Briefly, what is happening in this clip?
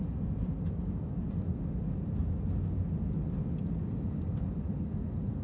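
Airliner cabin noise during the takeoff run and climb-out: jet engines at takeoff power and runway rumble, heard as a steady, loud, low rumble with faint light rattles.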